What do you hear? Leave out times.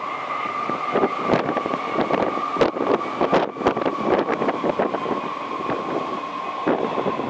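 Rolls-Royce Trent 700 turbofans of an Airbus A330-300 on final approach: a steady whine with fainter higher overtones, over gusty wind crackling on the microphone.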